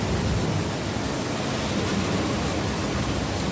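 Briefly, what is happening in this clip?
Thunderstorm: steady rain hiss.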